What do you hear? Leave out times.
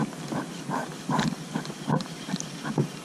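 Irregular sharp clicks and knocks of fishing tackle and gear being handled in an inflatable boat, over a faint low rumble.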